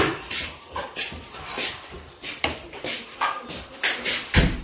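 Eating sounds close to the microphone: a metal spoon scraping and clinking on a steel plate, and mouthfuls being chewed, heard as a run of short clicks about two a second, with a dull thump near the end.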